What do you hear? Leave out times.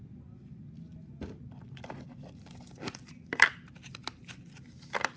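A cardboard Zippo lighter box and its packaging handled and opened with gloved hands.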